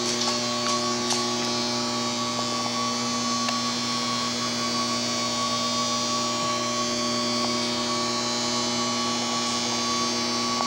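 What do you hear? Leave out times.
Steady electrical hum made of several fixed tones, a low one and a thin higher whine, over a high hiss.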